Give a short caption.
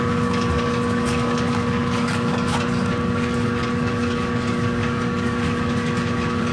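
Liquids poured into steel bowls: oil and a tub of raw egg yolks sliding out, with small clinks against the metal.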